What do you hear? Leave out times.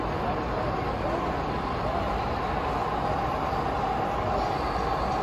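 Model train running along the layout track.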